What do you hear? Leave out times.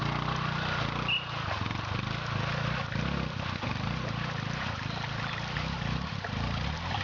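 Trials motorcycle engine running at low revs as the bike climbs a rocky creek bed, the revs rising and falling unevenly in short blips.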